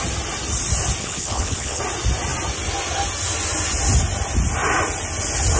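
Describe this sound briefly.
Gravity-feed air spray gun spraying thinned paint onto a motorcycle frame.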